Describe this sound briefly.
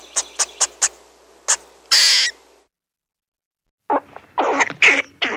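Squirrel calls.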